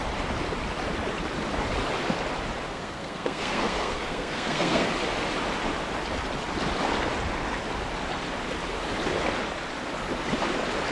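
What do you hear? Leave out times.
Wind buffeting the microphone over small lake waves washing onto a sand beach, a steady rushing noise.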